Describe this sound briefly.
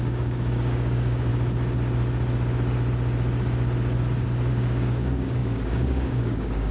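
Engine of a JLG 660SJ telescopic boom lift running steadily with a low hum as the boom and platform are moved.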